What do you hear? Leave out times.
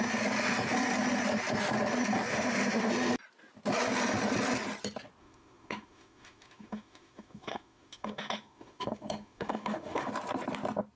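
Immersion stick blender running in cocoa batter in a glass bowl.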